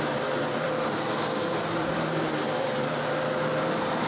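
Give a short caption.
Hoover NanoLite 12-amp bagless upright vacuum cleaner switching on and running steadily as it is pushed back and forth over carpet to pull sand out, with a few low thumps as it is moved.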